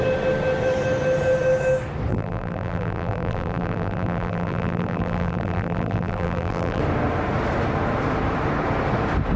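MTR M-train's door-closing warning tone sounding steadily until about two seconds in as the doors shut. The train's rumble follows as it pulls away, with the traction motors humming for a few seconds.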